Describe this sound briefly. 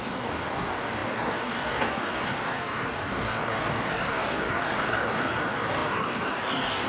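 City street traffic: a steady wash of cars driving past.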